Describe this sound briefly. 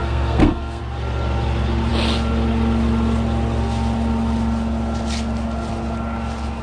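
The gas V8 of a 2015 Chevrolet Silverado 2500 HD idling steadily.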